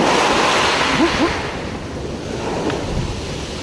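Sea water washing and wind on the microphone at sea. A louder rush of water in the first two seconds eases to a steady, quieter wash.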